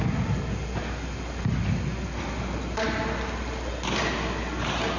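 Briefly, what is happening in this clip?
Sharp cracks and thuds from a karate kata, scattered irregularly: the uniform snapping with strikes and bare feet stamping on a hardwood gym floor.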